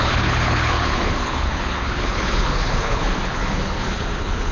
新雪霸門市, Dahu Township - Traffic sound
Beside the road, Heavy motorcycle lover, Traffic sound
Binaural recordings, Sony PCM D100+ Soundman OKM II
Dahu Township, 中原路6-6號, 24 September, ~08:00